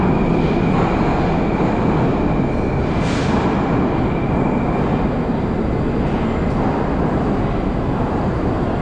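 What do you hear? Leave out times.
Moskva-2020 Moscow Metro train running through the tunnel: a steady low rumble with a high drifting whine from the traction drive and occasional clicks over rail joints.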